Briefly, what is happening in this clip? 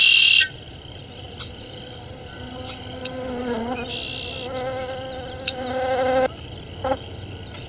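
Meadow nature ambience: a steady faint insect drone.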